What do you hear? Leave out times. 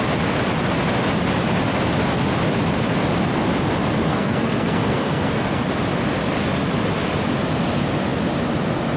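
Ocean surf.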